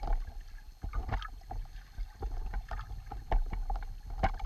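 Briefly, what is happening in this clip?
Underwater sound from a submerged camera.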